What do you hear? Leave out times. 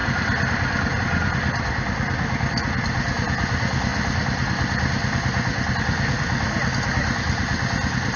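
Small engine of a portable water-well drilling rig running steadily while it drills.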